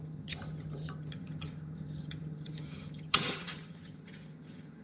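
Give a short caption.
A wrench clicks and knocks against the studs and flange of a cast turbo manifold clamped in a milling-machine vise: scattered sharp metal knocks.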